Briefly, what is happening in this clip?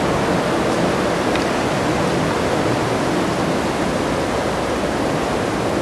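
Strong wind rushing through the leafy forest canopy, a steady surf-like rush of moving leaves and branches.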